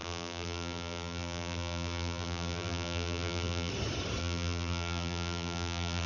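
A 1997 Chevrolet C1500's 4.3-litre Vortec V6 idling steadily a few minutes after a cold start, with the AC compressor engaged. It is running smooth, with no clunks or ticks.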